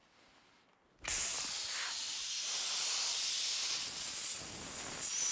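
Air hissing hard out of a punctured truck tire through the open, reamed plug hole, starting suddenly about a second in, with a high whistle in it. The plug insertion tool has come out with the plug still stuck on its needle, so the hole is unsealed.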